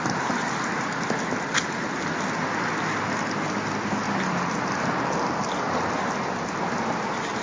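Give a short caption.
Splash-pad water spraying from ground jets and a hoop sprayer, a steady hiss of spray falling onto wet concrete.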